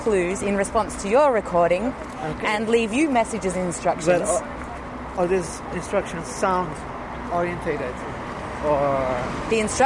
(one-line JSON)
{"title": "walking to the hill...plotting games and experiments", "description": "bow tie goodbye", "latitude": "55.95", "longitude": "-3.18", "altitude": "77", "timezone": "Europe/Berlin"}